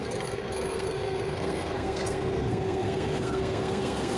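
A car engine and tyres as a car pulls up to the level crossing and drives across, getting gradually louder.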